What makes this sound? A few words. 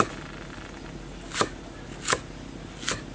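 chopping and frying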